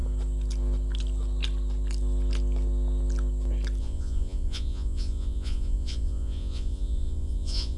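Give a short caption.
Close-miked chewing and wet mouth sounds of a person eating rice and mutton curry by hand, with crisp crunches of raw cucumber, over a steady electrical hum.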